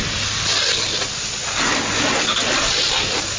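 Water spraying from a garden hose nozzle onto a pickup truck's body and wheel: a steady hiss and splatter that swells and eases as the stream is moved.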